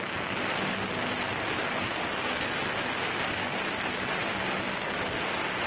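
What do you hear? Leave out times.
Fireworks on the Scoppio del Carro cart going off in a dense, unbroken crackle and hiss, steady throughout with no single bang standing out.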